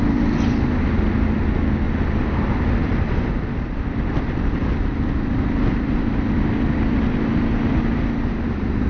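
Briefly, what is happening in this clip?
Yamaha Ténéré 700's parallel-twin engine running under way at road speed, heard from the bike itself, with wind and road rush. The engine note holds steady, shifting slightly a few times as the throttle changes.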